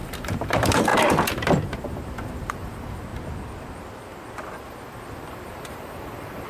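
Plastic housing of a dismantled foot massager being wrenched and shifted. There is a burst of knocking, cracking and rattling plastic about half a second in that lasts about a second, then quieter handling with a few light clicks.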